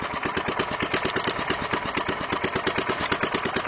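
1972 Briggs & Stratton 3.5 hp single-cylinder lawnmower engine running with no muffler: a loud, fast, even popping straight from the open exhaust port. It is not running well, and the owner thinks it might need some carb tuning.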